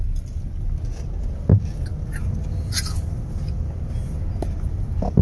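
Low steady rumble of a car rolling slowly, heard from inside the cabin, with one sharp knock about one and a half seconds in and a few quicker knocks near the end.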